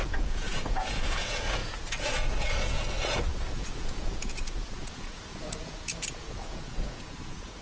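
Metal clinks, rattles and scraping as hands and a tool work on the bolt and pipe carrier holding the hydraulic hoses. The noise is busiest in the first three seconds, with a few sharp clicks around six seconds in.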